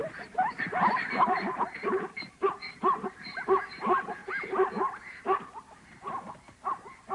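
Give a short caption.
A herd of plains zebras barking.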